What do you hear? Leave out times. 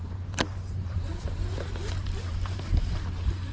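Steady wind rumble on the microphone.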